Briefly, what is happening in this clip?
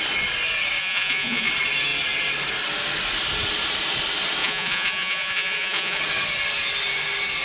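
Handheld angle grinder running and cutting through old metal water pipe fittings, a steady high-pitched grinding whine.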